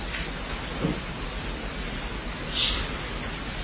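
Steady background hiss, with a soft thump about a second in and a brief high-pitched sound near three seconds.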